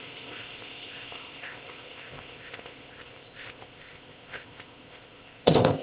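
Footsteps across a grass lawn against a steady high-pitched insect drone, with a loud knock near the end.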